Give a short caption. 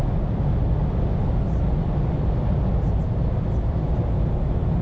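Scania P410 truck driving at a steady pace: a continuous low engine and road drone that holds even without changing.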